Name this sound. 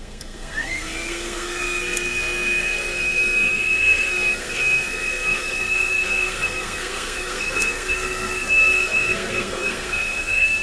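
car vacuum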